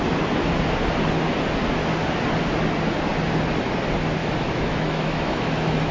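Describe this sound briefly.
Ocean surf breaking and washing up the beach, a steady rushing hiss, with wind buffeting the microphone.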